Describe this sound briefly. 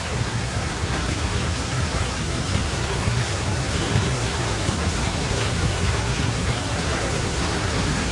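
Steady rain falling, with scattered drops pattering.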